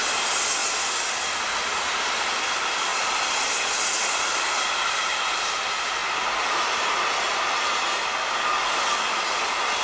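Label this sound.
freight train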